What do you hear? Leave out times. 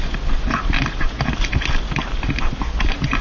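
Running footsteps on a tarmac path mixed with the rattle of a jogging stroller being pushed at a run, over a steady low rumble.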